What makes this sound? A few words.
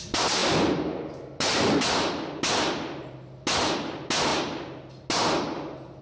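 rifle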